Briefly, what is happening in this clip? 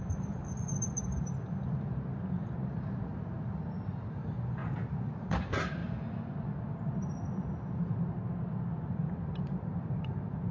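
Steady low vehicle rumble.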